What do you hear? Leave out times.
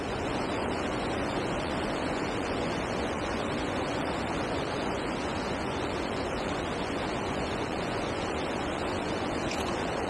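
Steady wind noise: an even rushing hiss with a low rumble, wind blowing over the microphone.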